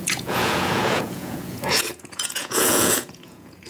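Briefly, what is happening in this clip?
Close-miked eating: ramen noodles from budae-jjigae slurped up in several long noisy pulls, with wet chewing and small clicks between them.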